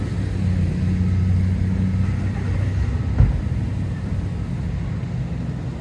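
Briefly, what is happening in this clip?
Outdoor ambience.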